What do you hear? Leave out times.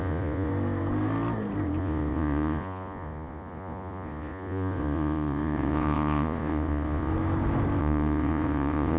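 Motorcycle engine running on the highway and accelerating.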